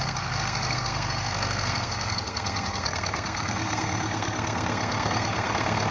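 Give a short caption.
MTZ-80 tractor's four-cylinder diesel engine running steadily under load as it pulls a seed drill through the field.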